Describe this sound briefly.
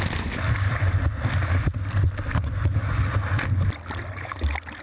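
Water rushing and splashing over a board-mounted GoPro Hero2 in its waterproof housing, with wind buffeting the case as the board is paddled and ridden through a wave. It is a loud, steady rush with a heavy low rumble that dips briefly a few times.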